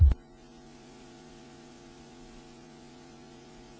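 A brief low thud right at the start, then a faint, steady electrical mains hum with no other sound.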